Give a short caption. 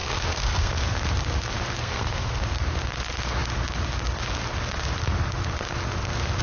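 Irregular crackling: scattered sharp clicks over a faint steady hiss and a low hum.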